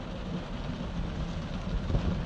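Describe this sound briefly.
Concrete mixer truck running with its engine at a steady hum while the drum turns, and wet concrete rushing down the discharge chute into a tremie hopper. The rushing swells a few times as the flow surges.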